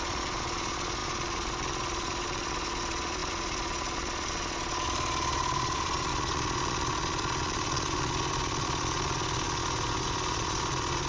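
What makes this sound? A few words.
Stirling engine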